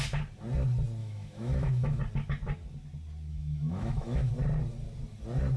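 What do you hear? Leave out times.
Seat Leon Cupra 300's turbocharged 2.0-litre four-cylinder through a Milltek Sport exhaust, revved in several short blips from idle, with sharp crackles and pops from the exhaust as the revs drop.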